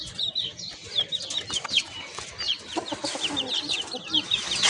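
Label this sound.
chicken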